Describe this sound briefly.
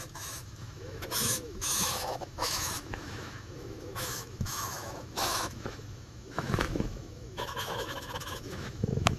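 A felt-tip marker drawing on paper.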